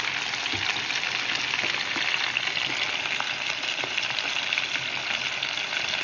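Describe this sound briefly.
Pieces of spice-braised fish deep-frying in a pan of bubbling hot oil, a steady dense crackle and sizzle as they fry until crisp, turned now and then with a silicone spatula.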